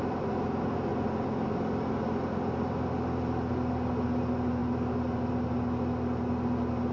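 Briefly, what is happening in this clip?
Light sport airplane's piston engine and propeller running steadily during a climb, heard from inside the cockpit as a loud, even drone.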